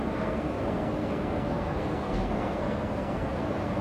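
Metro station escalator running with a steady mechanical rumble and hum, and a single short knock about halfway through.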